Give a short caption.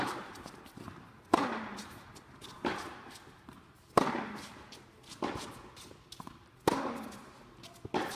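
Tennis rally.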